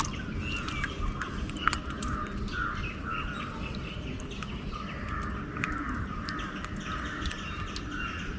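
Birds calling again and again in the background over a low steady rumble, with scattered sharp clicks and knocks as a hooked fish is handled and unhooked in a boat; the loudest knock comes just after the start.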